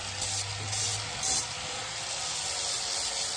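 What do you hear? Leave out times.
Abrasive rubbing or sanding on stainless steel: many short, harsh scraping strokes in irregular succession over a steady hiss, with a faint wavering hum underneath.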